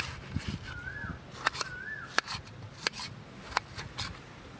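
Knife slicing watermelon on a steel plate, the blade clicking sharply against the metal about six times at uneven intervals. A bird gives two short chirps about one and two seconds in.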